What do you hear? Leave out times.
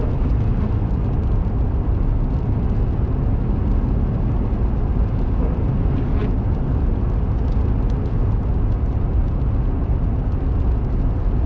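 Steady low rumble of a car driving at road speed, heard from inside the cabin: tyre and engine noise with no change in pace.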